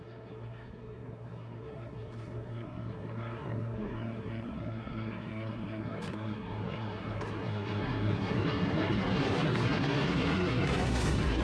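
Single-engine propeller biplane flying in low, its engine droning steadily and growing louder throughout as it closes in, loudest at the end as it swoops overhead.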